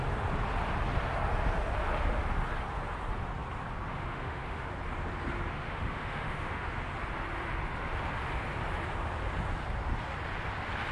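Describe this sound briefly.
Freeway traffic heard from the roadside: a continuous rush of tyres and engines from cars and trucks passing at speed, swelling and easing as vehicles go by.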